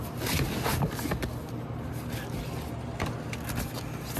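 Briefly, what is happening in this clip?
Cardboard LP record jackets being flipped through in a crate, sliding and knocking against one another.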